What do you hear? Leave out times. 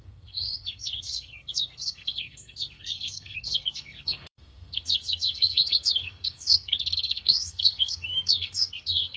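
Caged black-throated canary (blackthroat) singing.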